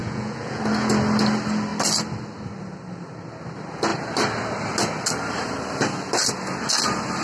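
Stick (arc) welder striking its arc on steel in about ten short crackling bursts, in two clusters: brief tack welds on a steel bracket.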